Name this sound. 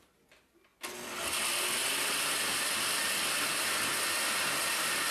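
blender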